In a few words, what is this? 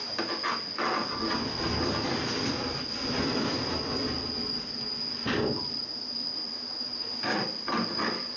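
food handling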